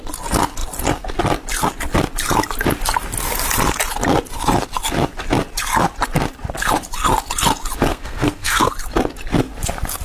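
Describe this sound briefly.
Frozen shaved ice packed in a plastic bottle being bitten and chewed close to a clip-on microphone.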